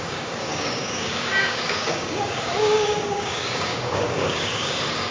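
Superstock-class electric RC touring cars racing, their motors whining up and down in pitch again and again as they accelerate and brake around the track, over a steady hiss of running cars.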